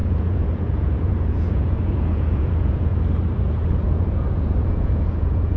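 Steady wind buffeting the microphone, a constant low rumble over the rush of a rough sea.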